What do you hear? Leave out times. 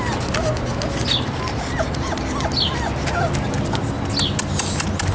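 Bullmastiff puppies whimpering.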